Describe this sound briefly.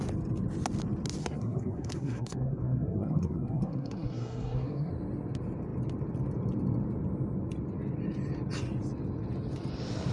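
Steady low rumble of road and engine noise, heard from inside a moving vehicle travelling along a highway.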